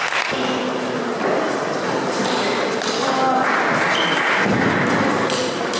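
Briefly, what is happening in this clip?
Table tennis ball being hit back and forth in rallies: quick runs of sharp clicks from ball on bat and table, in a large hall, with pauses between points.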